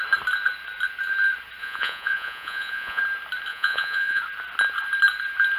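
A hunting dog's bell ringing almost continuously in irregular jangles as the dog works through the cover, with a few sharp snaps of twigs or undergrowth, the clearest about one and a half seconds in.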